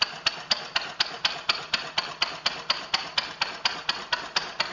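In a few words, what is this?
stationary engine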